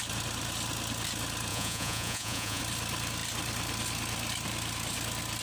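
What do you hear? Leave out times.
Tractor diesel engine running steadily under load, driving two tubewell pumps through a long belt and shaft, with water rushing from the pump's delivery pipe.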